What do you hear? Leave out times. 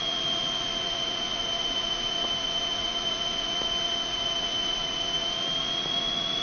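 Cockpit noise of a Cessna T182T Skylane's turbocharged 540-cubic-inch Lycoming six-cylinder engine and propeller running steadily on final approach. A high whine sits over it.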